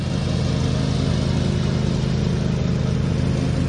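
Cub Cadet XT2 QR106 riding mower's Kawasaki 726 cc V-twin engine running steadily at an even speed.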